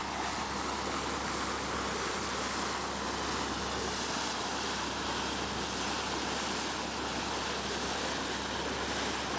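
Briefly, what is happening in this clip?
Motor yacht under way: water rushing along the hull and wind buffeting the microphone over a steady low engine hum.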